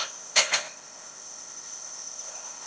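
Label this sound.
pouring water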